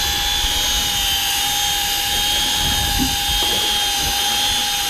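A steady mechanical whine holding one pitch, with several tones stacked above it, over a low rumble.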